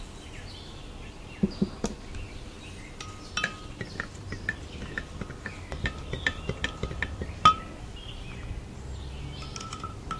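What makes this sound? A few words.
ice cubes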